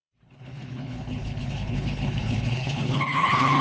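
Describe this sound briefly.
Car engine revving with tires squealing in a burnout.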